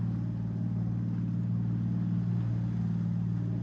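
Boat engine running steadily while the boat is under way: a loud, even low drone with a hiss of noise above it.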